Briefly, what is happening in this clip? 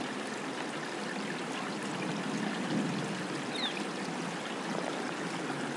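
Shallow creek water running and trickling steadily.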